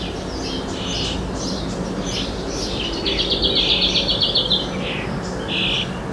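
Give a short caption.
A nearly fledged European starling nestling begging for food.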